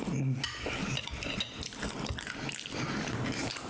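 Close-miked chewing of a mouthful of sauced macaroni pasta: wet smacks and clicks of the mouth at an uneven pace.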